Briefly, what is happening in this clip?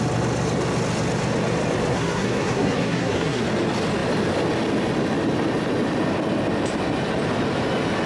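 Tank cars of a passing freight train rolling by, with steady wheel-on-rail clatter.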